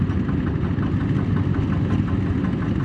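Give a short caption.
Power tiller's single-cylinder diesel engine running steadily at idle.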